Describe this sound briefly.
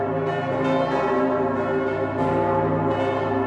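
Full peal of St. Stephen's Cathedral's twelve bells, tuned from c° to c''', heard close up from inside the bell chamber: eleven bronze bells cast by Pfundner in 1960 and the Pummerin are swinging and striking at once, their strokes overlapping in no fixed order over a steady, loud wash of ringing tones.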